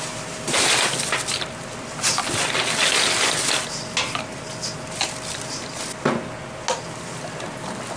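Plastic bottles being handled and capped on a stainless steel counter: irregular clattering and rustling of the bottles, then sharp plastic clicks, the loudest about six seconds in and another a moment later.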